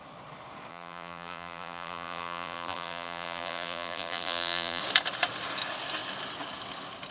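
Model railway train, a steam locomotive hauling coaches, running along the track. Its whirr and rattle build as it approaches, peak as it passes close with a few sharp clicks, then fade near the end.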